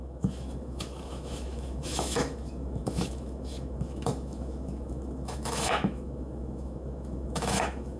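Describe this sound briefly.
Chef's knife cutting an onion on a wooden cutting board.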